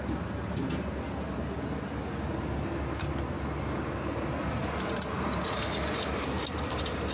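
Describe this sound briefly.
Steady machinery and engine noise of an airport apron.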